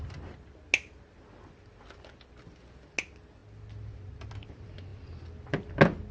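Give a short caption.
Scattered small clicks and taps of hands handling an electrolytic capacitor and a circuit board.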